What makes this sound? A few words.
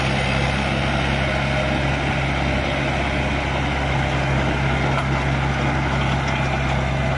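tractor engine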